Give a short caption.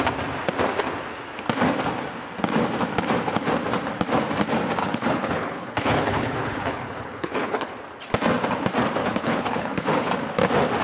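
Daytime fireworks: a dense, near-continuous barrage of bangs and crackling.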